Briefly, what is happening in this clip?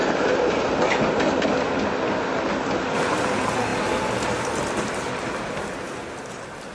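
A streetcar running along its rails in street traffic.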